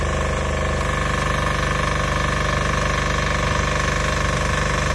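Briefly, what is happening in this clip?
MWG 6500 diesel welder-generator engine running steadily while powering stick welding, with the crackle of the welding arc on the steel bucket.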